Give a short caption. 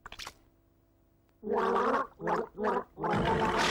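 Throaty gargling with a voice sounding through it, comically put on for a gargling horse.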